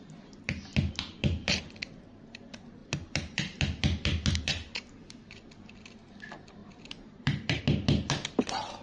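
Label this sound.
stick scraping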